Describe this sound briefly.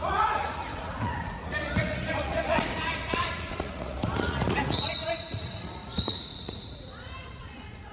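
Basketball being dribbled on a hardwood-style gym court amid players' shouts and sneaker squeaks during live play.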